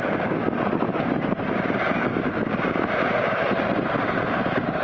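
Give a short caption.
Boeing 747's four jet engines on landing approach, passing low overhead.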